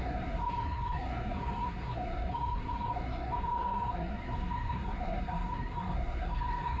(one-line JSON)
{"title": "Zhongshan N. Rd., Shilin Dist. - on the Road", "date": "2014-01-20 16:59:00", "description": "At the intersection, Traffic Sound, Ambulance sound, Binaural recordings, Zoom H4n+ Soundman OKM II", "latitude": "25.06", "longitude": "121.52", "timezone": "Asia/Taipei"}